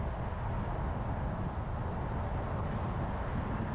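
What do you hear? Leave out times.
Steady engine and road noise of a motor vehicle driving.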